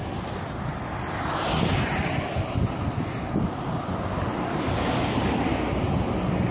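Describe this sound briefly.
Road traffic passing close by on a fast road, heard with wind rushing over the microphone of a moving bike-mounted camera.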